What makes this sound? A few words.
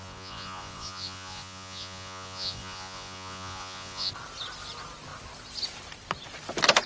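barn door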